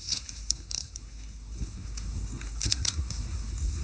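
Chipmunk gnawing a peanut held in its paws: faint, irregular crunching clicks, over a steady low rumble.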